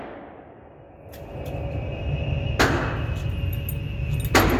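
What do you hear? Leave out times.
Repeated gunshots ringing on in the echo of an indoor range: a Kar98k bolt-action rifle in 8mm Mauser firing among shots from other lanes.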